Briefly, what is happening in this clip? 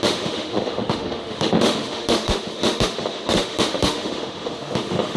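Fireworks going off continuously: rapid sharp bangs of bursting aerial shells and firecrackers over a constant crackle.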